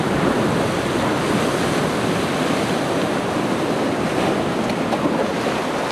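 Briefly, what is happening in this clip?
Ocean surf: waves breaking and washing in a continuous rush of noise that slowly swells and eases.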